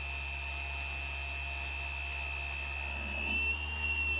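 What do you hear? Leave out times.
Homemade 36-volt brushless DC water pump running at full speed, a steady high electric whine over a low hum, moving water through a hose.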